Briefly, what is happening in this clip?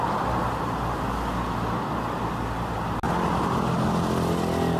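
Street traffic: cars driving past on a wide avenue.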